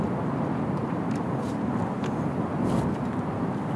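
Steady wind rushing, with a few faint clicks scattered through it as the hard-shell rooftop tent is unlatched and opened.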